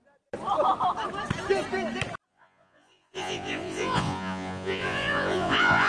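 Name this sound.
voices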